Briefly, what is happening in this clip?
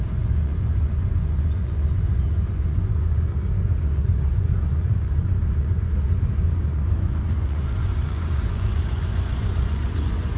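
1948 Ferguson TEA20's 1.9-litre four-cylinder petrol engine idling steadily.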